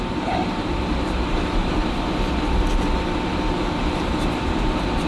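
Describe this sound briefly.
Steady background hum and hiss with a faint constant tone, like a room's air conditioning or ventilation running.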